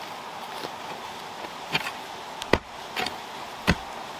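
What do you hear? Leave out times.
A hand tool chopping at wood.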